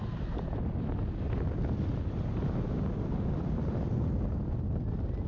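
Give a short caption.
Wind buffeting the microphone in a steady, loud low rumble: the rush of airflow over a camera on a hang glider in flight.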